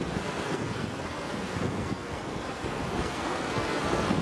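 Fast, muddy floodwater of a wadi in spate rushing past, a steady roar of water, with wind buffeting the microphone.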